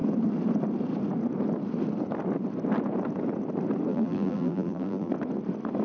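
Motorcycle engine running steadily while riding, mixed with wind buffeting the microphone.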